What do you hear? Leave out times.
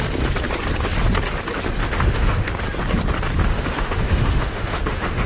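Wind buffeting a GoPro's microphone with a heavy low rumble, over the quick patter of many runners' footsteps on the lane.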